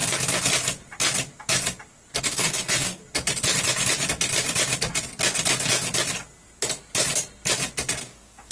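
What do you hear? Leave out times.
An 1892 Chicago No. 1 type-sleeve typewriter being typed on: quick runs of sharp keystroke clacks broken by short pauses.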